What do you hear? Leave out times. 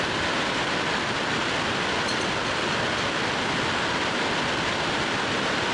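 A steady, even hiss throughout.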